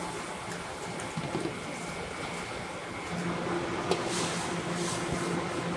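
Steady hiss and hum of a gas wok burner under a carbon-steel wok. About three and a half seconds in, a metal ladle clanks once against the wok, and stir-fried noodles then sizzle in bursts of hissing as they are tossed.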